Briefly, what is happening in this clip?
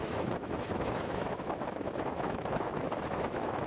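Loud, steady rush of wind buffeting the microphone over the running and rattling of a truck on a rough dirt road, heard from its open-sided cargo bed, with frequent small jolts.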